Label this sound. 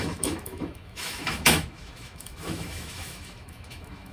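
handling noise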